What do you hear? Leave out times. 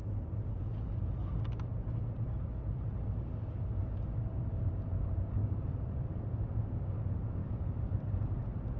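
Car cabin noise picked up inside a moving car: a steady low engine and tyre rumble, with a few sharp knocks and rattles.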